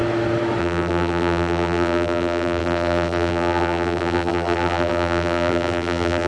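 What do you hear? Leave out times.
CC 300 diesel locomotive running as it crawls past hauling a rake of passenger cars: a steady mechanical drone with several held tones, the higher ones fading in and out.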